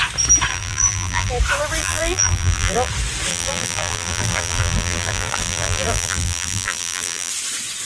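A dog whining in a few short, wavering calls about one and a half to two and a half seconds in, over rustling and low wind rumble in tall grass.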